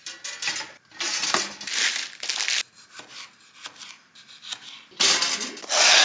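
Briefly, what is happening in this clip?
Kitchen food-preparation noises: a plastic bread bag rustling, a knife cutting tomatoes on a plastic chopping board, and clinks of dishes, in several short bursts.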